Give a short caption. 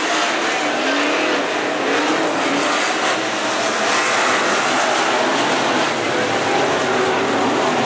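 A pack of IMCA Sport Mod V8 race cars running at speed on a dirt oval, their engine notes rising and falling as they race past and through the turns.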